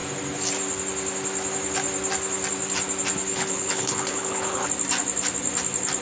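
A cricket trilling steadily at a high pitch, louder from about half a second in, over a steady low hum, with scattered faint light clicks.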